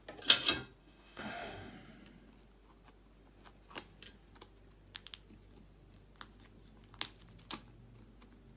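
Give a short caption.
Scattered small clicks and knocks from handling an opened metal-cased power supply and a small screwdriver on a table.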